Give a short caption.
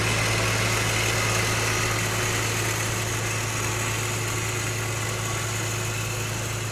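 Nissan 4x4 engine idling steadily, a low even hum with hiss over it.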